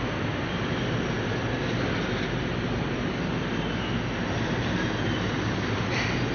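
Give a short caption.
Double-stack intermodal freight cars rolling past: a steady rumble of steel wheels on rail.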